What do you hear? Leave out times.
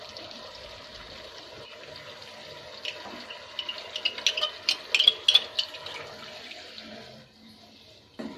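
Vegetables and sauce sizzling in hot oil in a pan with a steady hiss.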